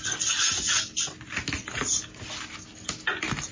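Cardboard paddle being twisted round by hand to wind up its rubber band on a cardboard frame: irregular light clicks and taps of cardboard, with a short scraping rustle near the start.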